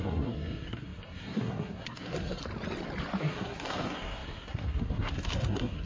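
Wind buffeting the microphone in a heavy low rumble, with the sea around a jetski beneath it. Sharp clicks come in a group about one and a half seconds in and again near the end.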